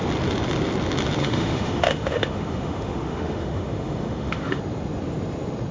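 Canister gas stove burner hissing steadily under a titanium cook pot, with a couple of light clinks of the pot about two seconds in.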